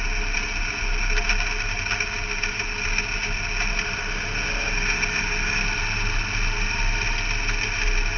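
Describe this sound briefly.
Race car's engine running steadily with little change in pitch, heard from inside the roll-caged cockpit.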